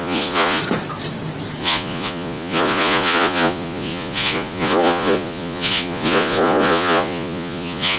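BB shells being pushed one by one into the cylinder of a Dan Wesson 6-inch airsoft revolver: a series of short metallic clicks, roughly a second apart.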